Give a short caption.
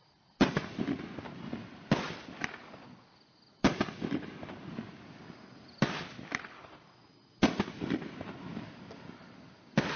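500-gram consumer fireworks cake firing its aerial shots.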